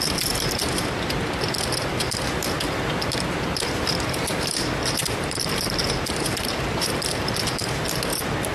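Poker chips clicking together as they are handled at the table: faint, irregular clicks, a few a second, with one louder click near the end.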